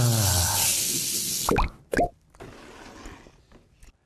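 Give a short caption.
A man's voice making wordless, wavering sounds over a steady hiss.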